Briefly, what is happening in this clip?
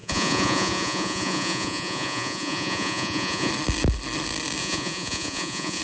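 Welder running a bead on sheet metal.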